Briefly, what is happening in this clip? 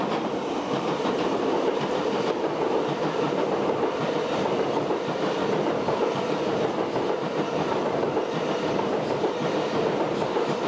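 Gatwick Express Class 387 electric train running past at speed.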